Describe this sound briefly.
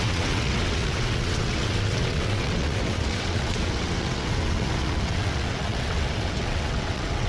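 Steady street ambience on a wet city road: a low rumble of distant traffic under an even hiss, with no distinct events standing out.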